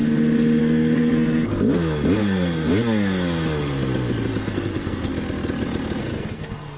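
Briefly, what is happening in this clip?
KTM dirt bike engine under way, its pitch climbing and falling repeatedly with throttle and gear changes, holding steady in long stretches.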